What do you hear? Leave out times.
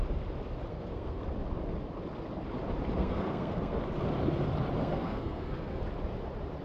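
Sea surf washing against shoreline rocks, rising and falling in slow swells, with wind buffeting the microphone.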